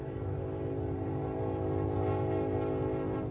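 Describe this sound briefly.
Diesel locomotive air horn on the train's lead unit, a Union Pacific SD70AH, sounding as the train approaches.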